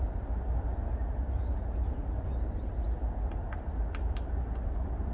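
Woodpecker pecking at wood: a few sharp taps, irregularly spaced, over about a second near the end. A steady low rumble lies underneath, with a few faint high bird chirps.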